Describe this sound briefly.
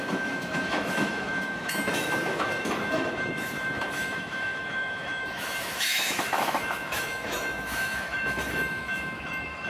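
Railroad grade-crossing signal bells ringing steadily while the freight train's cars rumble and clatter through the crossing and move away.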